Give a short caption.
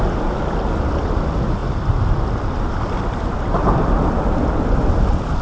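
Shallow river water rushing and splashing around a wader's legs as he crosses a rocky channel, a steady noise with a low rumble.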